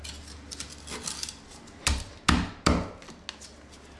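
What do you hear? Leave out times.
Sharp knocks and clunks of a large-format tile being pulled off the wall and handled.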